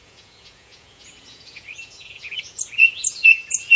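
Birds chirping, fading in from near silence and growing louder. Toward the end one bird repeats a sharp chirp about twice a second.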